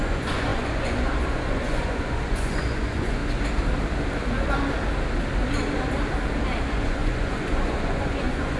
New Taipei City Government, Taiwan - Wedding restaurant entrance
Wedding restaurant entrance, Binaural recordings, Sony Pcm d50+ Soundman OKM II
12 October 2013, 11:49